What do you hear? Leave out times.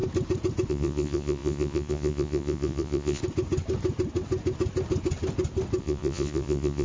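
Outrigger fishing boat's engine running steadily with a fast, even putter.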